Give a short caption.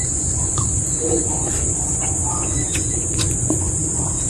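Steady high-pitched drone of insects, with faint scattered clicks.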